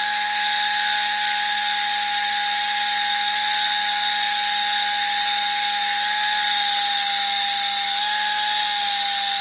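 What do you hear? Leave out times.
Small handheld belt sander running with a steady high whine and hiss.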